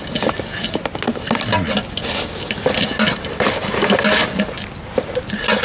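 Irregular rustling, clicking and light clinking as fishing gear is handled by hand: a plastic jar, a woven plastic bag and metal pots.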